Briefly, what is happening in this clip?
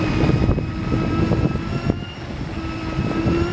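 Segway personal transporter riding along, its drive whining in a pitch that climbs slowly with speed, over a rushing, rumbling noise on the microphone.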